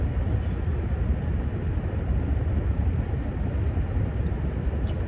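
Steady low rumble of a car heard from inside its cabin.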